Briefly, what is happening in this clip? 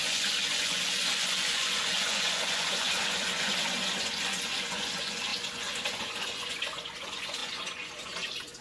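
Water poured from a plastic bucket into the plastic tub of a portable single-tub washing machine, splashing onto the bottom.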